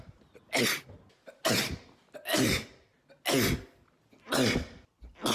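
One man's sneezes, seven of them, cut back to back at about one a second. Each is a sudden sharp burst of breath that dies away quickly.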